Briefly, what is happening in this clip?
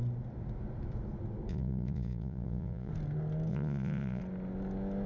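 Volkswagen GTI's turbocharged four-cylinder engine heard from inside the cabin through a new 3-inch Megan Racing catback exhaust while driving.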